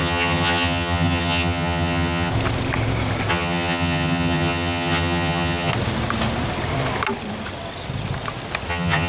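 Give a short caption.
A jungle insect trilling steadily on one high, pulsing note, with a few sharp snapping clicks like twigs breaking in the undergrowth. Four short high chirps stand out.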